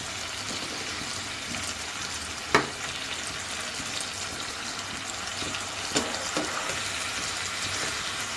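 Whole small fish in mustard masala paste sizzling in oil in a non-stick pan, a steady hiss, with a metal spatula knocking and scraping against the pan a few times, the sharpest knock about two and a half seconds in.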